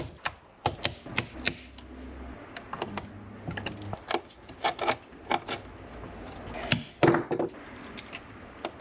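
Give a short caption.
Small clicks, snaps and rustles of wires, crimp connectors and plastic parts being handled and pushed into place.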